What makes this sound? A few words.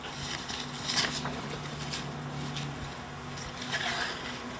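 paper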